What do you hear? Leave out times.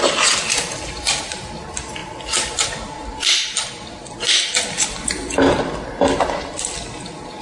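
Kitchen scissors cutting through a sauce-glazed cooked octopus.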